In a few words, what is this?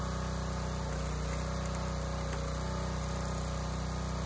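log splitter engine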